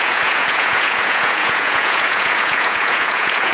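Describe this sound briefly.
Audience applauding steadily: dense clapping from a room full of people.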